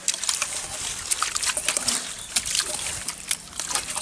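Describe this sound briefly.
Hands squelching and splashing in wet mud and shallow muddy water, with many short sloshes and slaps.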